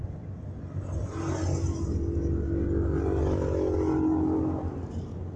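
A motor vehicle driving past: an engine drone that swells to its loudest about three and a half seconds in and then fades, over a steady low rumble.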